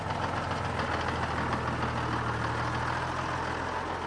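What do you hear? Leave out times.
AEC lorry's diesel engine pulling up close.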